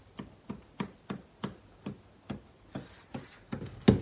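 Kitchen knife sawing through the baked crust of an apple pie on a wooden board: a steady run of short ticks, about three a second, with one louder crack near the end.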